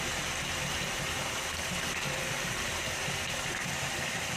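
Masala-coated fish pieces sizzling in hot coconut oil in a kadai: a steady hiss with scattered small crackles.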